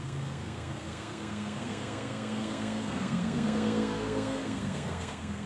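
An engine running, its pitch rising and falling as it revs, loudest in the middle, over a steady background hiss.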